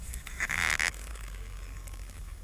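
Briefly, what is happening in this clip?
Wind rumbling on a handheld camera's microphone.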